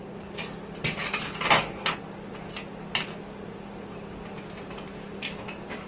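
Small air-rifle parts being handled on a tabletop, clicking and clattering: a quick run of clatters about half a second in, a single click a little later, then a few faint clicks. A faint steady hum runs underneath.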